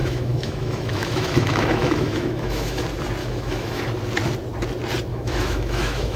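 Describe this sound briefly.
Soapy sponge being squeezed by hand, suds squishing and crackling in soft, uneven swells with a few small clicks.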